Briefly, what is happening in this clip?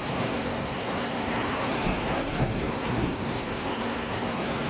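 Heavy storm rain pouring down onto corrugated tin roofs: a steady, loud rushing hiss.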